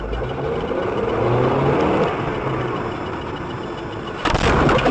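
Vehicle engine and road noise heard through a dash camera, its pitch rising and falling, then about four and a half seconds in a loud, sudden impact lasting under a second: a car collision.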